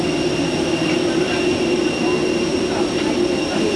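Steady drone of airliner ground machinery at the boarding door: a low hum with a thin, high, steady whine over it.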